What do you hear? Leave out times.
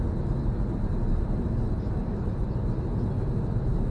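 Car driving at steady speed, heard from inside the cabin: a continuous low rumble of engine and tyres on the road, with a steady low hum.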